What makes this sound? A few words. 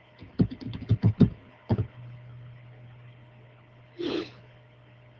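clicks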